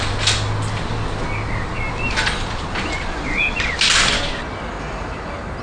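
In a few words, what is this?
door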